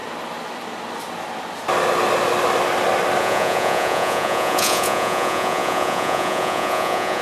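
An electric fan or motor switches on abruptly about one and a half seconds in and runs steadily, a whooshing noise with a steady hum.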